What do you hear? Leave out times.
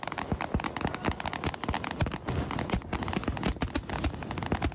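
Aerial fireworks display.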